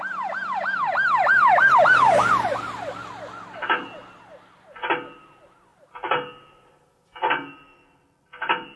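An emergency-vehicle siren in a fast yelp, rising and falling about four times a second, swells louder and then fades away over about three seconds. Then come five sharp struck hits about a second apart, each ringing briefly.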